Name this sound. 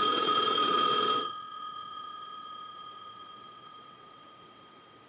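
telephone bell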